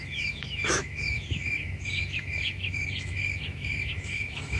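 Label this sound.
cricket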